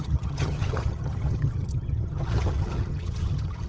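Wind buffeting the microphone in a fluctuating low rumble, with lake water lapping and a few brief splashes around a capsized kayak and the side of an inflatable raft.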